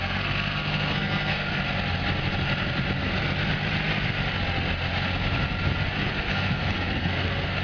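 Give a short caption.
Engine of a homemade hydraulic backhoe tractor running steadily.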